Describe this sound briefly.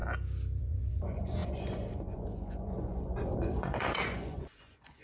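Old upholstery fabric and staples being pried and pulled off a wooden footstool frame with a hand tool.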